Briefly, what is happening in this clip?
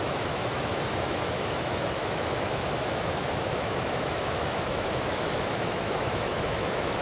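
Mountain stream rushing steadily, an even hiss of running water.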